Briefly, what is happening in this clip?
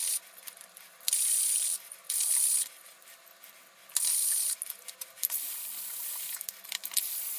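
A 3D-printed PLA part being rubbed back and forth on a sheet of sandpaper, sanding its joining faces flat for gluing.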